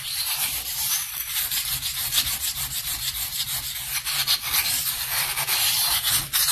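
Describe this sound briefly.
Dampened pumice stone scrubbed back and forth against a porcelain sink around the drain: a continuous gritty scraping of quick strokes, grinding off a hard-water stain ring.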